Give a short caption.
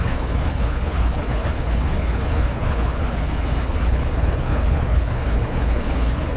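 High-speed ferry passing close by on a canal: a steady low rumble with wind buffeting the microphone.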